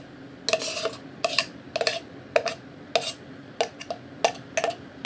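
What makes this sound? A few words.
spoon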